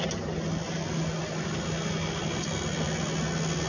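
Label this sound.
engine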